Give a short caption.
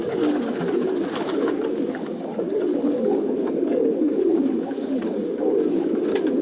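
A flock of domestic pigeons cooing together, a continuous overlapping chorus of low coos, broken a few times by short sharp clatters.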